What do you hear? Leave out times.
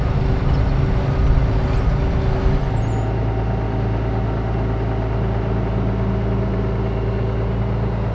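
Heavy diesel engine of a Liebherr crawler dozer running steadily under load as it pushes sand.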